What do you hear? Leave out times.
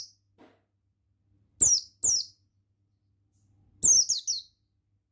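Pleci buxtoni white-eye singing.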